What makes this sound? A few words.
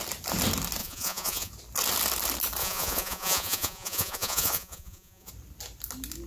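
rustling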